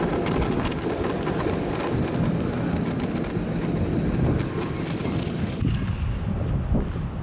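Homemade chalk on a pivoting drawing tool scraping steadily along hard ground as it is dragged around an arc, a rough scratchy hiss. The high scratching drops away suddenly about five and a half seconds in.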